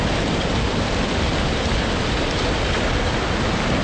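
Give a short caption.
Steady wind noise on the microphone over the rumble of a wheeled dog-mushing rig rolling along a dirt road behind a running dog team.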